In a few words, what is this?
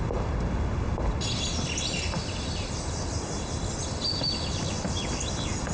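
ambience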